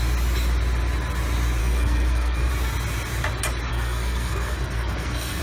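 Steady low drone of machine-shop equipment, an even hum with a constant noise bed, and a short sharp click about three and a half seconds in.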